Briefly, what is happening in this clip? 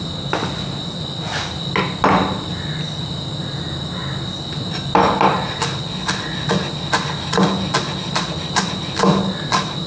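Damascus chef's knife chopping coriander on a wooden cutting board: scattered sharp knocks.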